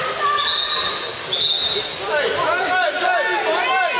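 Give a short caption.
Water polo players splashing, with a steady wash of water noise echoing in a pool hall.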